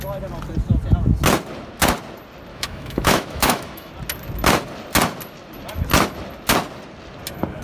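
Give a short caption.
SA80 (L85) 5.56 mm rifle fired in aimed single shots.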